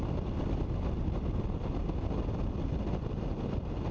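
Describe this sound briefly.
Steady, loud wind buffeting on the microphone and the rush of a bass boat running at speed over choppy river water.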